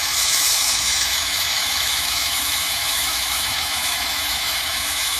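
Jeweler's gas torch flame hissing steadily into a ceramic crucible, heating gold scrap that is partly melted and being drawn together into one piece.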